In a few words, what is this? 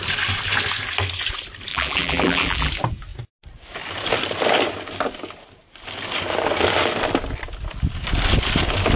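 concrete mixer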